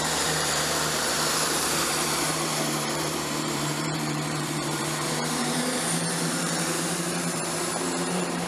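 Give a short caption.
Class 170 Turbostar diesel multiple unit pulling away under power.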